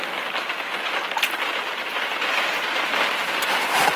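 Steady rain falling on the car's roof, heard from inside the car, with a few short crunches of someone chewing battered fried food about one and a half seconds in and near the end.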